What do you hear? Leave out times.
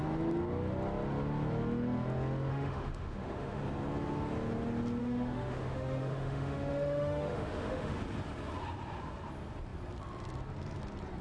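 Porsche 997 Carrera S's 3.8-litre flat-six under hard acceleration, heard from inside the cabin: the revs climb in long pulls through the gears with a quick dip at each upshift.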